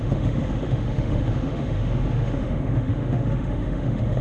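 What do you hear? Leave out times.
HO scale model train running along the track: a steady motor hum and rolling rumble, with a few scattered clicks.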